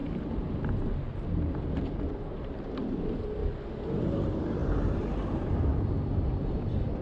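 Okai ES400A electric kick scooter riding along a street: a steady rumble of wind on the microphone and tyre and road noise, with a few small clicks.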